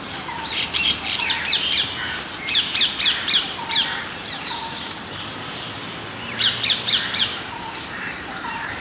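Sharp, high-pitched chirping calls in three quick bursts of four to six falling notes each, about four notes a second.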